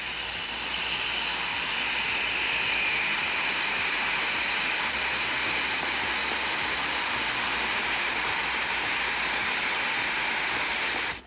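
Compressed-air blow gun blowing a loud, steady hiss of air into a perforated box of washed small plastic parts to dry them; the air cuts off suddenly near the end.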